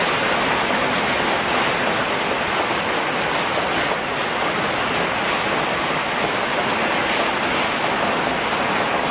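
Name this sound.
rain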